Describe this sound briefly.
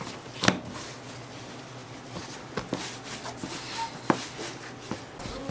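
Bakery kitchen work.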